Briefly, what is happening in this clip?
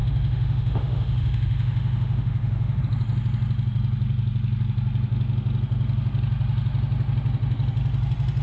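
2015 Harley-Davidson Road King's air-cooled Twin Cam 103 V-twin idling steadily through its aftermarket Vance & Hines exhaust.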